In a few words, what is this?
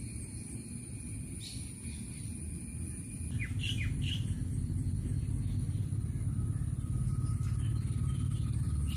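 bird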